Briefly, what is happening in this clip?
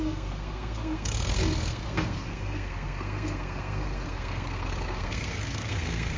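Mahindra 575 DI tractor's diesel engine running steadily with its hydraulic trolley tipped up.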